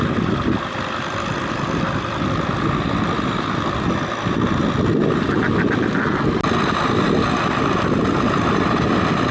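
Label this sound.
tractor engine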